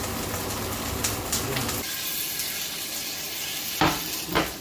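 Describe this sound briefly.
Mung bean pancake batter sizzling as it fries in a pan of oil.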